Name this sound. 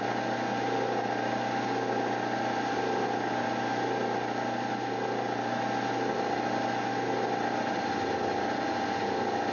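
milling machine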